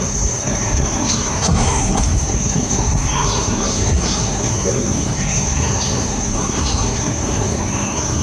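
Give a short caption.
Steady high-pitched insect drone.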